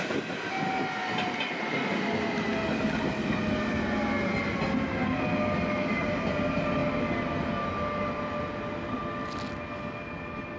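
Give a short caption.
DSB ER (IR4) electric multiple unit pulling into a station and braking to a stop. Its traction motors whine in several tones that slowly fall in pitch as it slows, over the rumble of wheels on rail.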